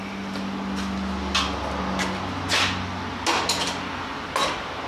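Four sharp metallic clanks about a second apart, as a steel locking welding clamp and other metal tools are handled and set down. A low steady hum runs underneath.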